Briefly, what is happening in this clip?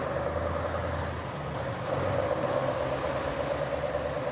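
Heavy truck diesel engines running with a deep, steady rumble.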